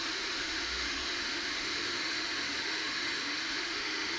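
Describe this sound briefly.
Compressed air hissing steadily into a dry suit as it is inflated for a leak test. The hiss starts abruptly and is loud.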